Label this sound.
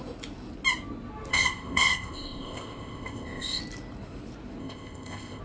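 squeak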